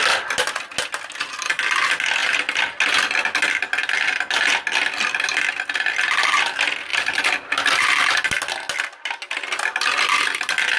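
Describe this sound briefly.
Many marbles rolling and clattering through a plastic marble run. A continuous rattle along the tracks and funnel bowls is broken by frequent sharp clicks as marbles drop and strike the plastic pieces.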